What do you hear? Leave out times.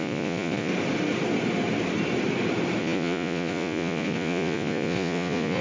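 Automatic car wash heard from inside the car: a steady rush of spraying water and the cloth brushes scrubbing over the body and windows.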